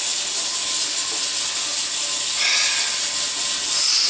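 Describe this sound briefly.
Water running in a 4-inch cast iron sewer line: a steady hiss.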